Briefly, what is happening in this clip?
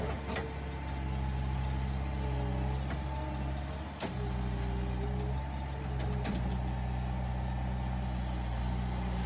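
Diesel engine of a Terex compact track loader running steadily under load.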